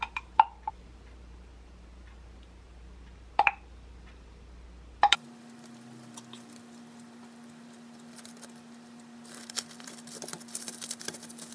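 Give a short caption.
Plastic cling film crinkling and rustling in several bursts as a tortilla wrap is rolled up tightly in it.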